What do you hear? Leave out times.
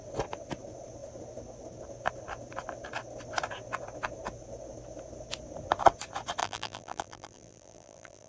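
Thin metal spatula scraping and digging pressed eyeshadow out of the pans of a plastic palette: scattered scratches and small clicks, in quick clusters a few times.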